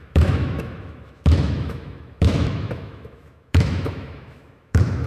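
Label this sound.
basketball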